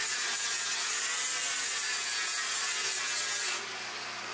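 Angle grinder grinding a weld bead flush on the bus's steel floor, where a seat-mounting hole has been welded shut. It runs steadily under load, then stops near the end.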